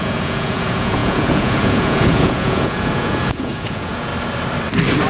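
Steady engine noise of a slow-moving open jeep, mixed with wind buffeting the microphone.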